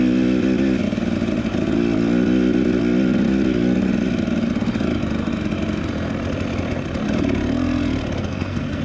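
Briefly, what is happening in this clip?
Husqvarna dirt bike engine running under constantly changing throttle, its pitch rising and falling as the rider accelerates and backs off along the trail.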